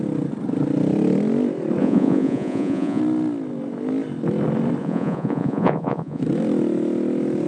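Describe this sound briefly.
Off-road dirt bike engines running and revving up and down while riding through sand dunes.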